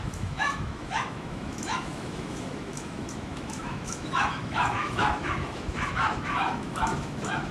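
Dog yipping and whining in short high-pitched calls: a few scattered at first, then a quick run of them from about halfway through.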